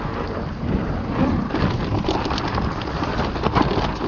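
Mountain bike descending a rough trail at speed: wind buffeting the helmet camera's microphone over tyres rolling on dirt, with a run of clacks and knocks from the bike's chain and frame over bumps that grows busier from about two seconds in.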